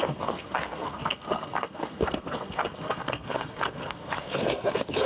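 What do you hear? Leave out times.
Close-miked wet chewing and lip smacking of a mouthful of lettuce-wrapped spicy stir-fried gopchang (intestines), with dense irregular clicks.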